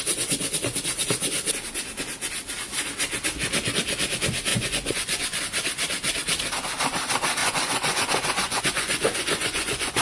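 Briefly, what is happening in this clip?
Wooden-handled shoe brush scrubbing wet, lathered suede on a work boot in quick back-and-forth strokes.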